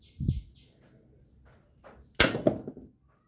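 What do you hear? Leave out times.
Plastic toy pump-action foam-dart shotgun being cocked and fired.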